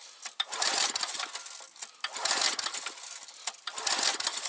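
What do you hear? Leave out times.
Small gas engine on a hydraulic log splitter being pull-started.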